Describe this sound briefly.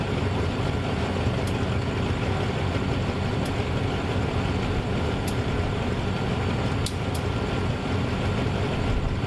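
GE diesel-electric locomotive No. 4542 idling at a standstill: a steady, unchanging engine rumble, with occasional faint clicks.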